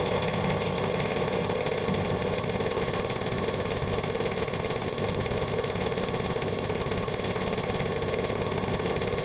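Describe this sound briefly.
Cine film projector running: a steady mechanical clatter of the film transport over a constant motor hum.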